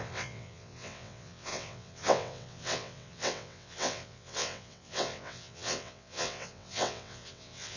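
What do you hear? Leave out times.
Cleaver chopping Vietnamese coriander and spring onions on a plastic cutting board.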